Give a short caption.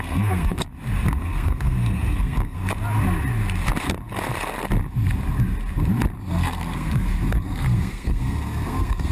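Jet ski engine running hard through swell, its note rising and falling, with rushing wind and water noise on the camera.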